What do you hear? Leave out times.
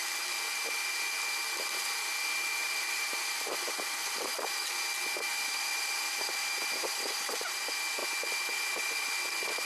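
Masking tape being picked up with a small blade and peeled off a freshly painted plastic motorcycle fairing, heard as scattered light ticks and a few short scratchy rustles over a steady mechanical hum.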